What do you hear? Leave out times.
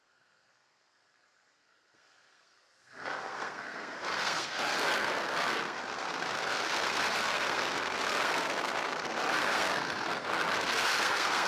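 Wind rushing over a body-worn camera's microphone during a skydive exit from a propeller plane and into freefall.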